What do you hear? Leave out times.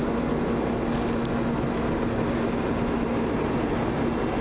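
Diesel engine of a digger derrick truck running steadily, driving the hydraulics while the outriggers are worked.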